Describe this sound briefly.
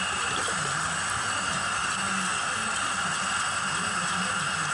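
Hot water running steadily from a tap.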